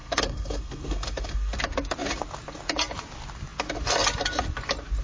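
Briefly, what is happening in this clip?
E-bike battery mounting plate and its wiring being handled and pushed into place against the frame: scattered plastic clicks, taps and rattles over a steady low rumble.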